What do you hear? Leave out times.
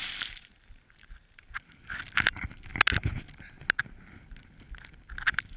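Skis carving and sliding through deep powder snow, mixed with wind buffeting and rustling on the microphone. The sound comes in uneven surges of hiss and crackle as the skier makes turns down the chute.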